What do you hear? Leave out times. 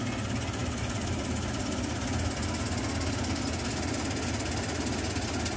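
A combine harvester's diesel engine runs steadily with a strong low hum.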